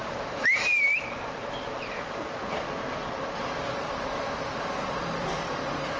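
Steady machinery hum and rumble with a constant low drone. About a second in, a short whistle rises and wavers briefly.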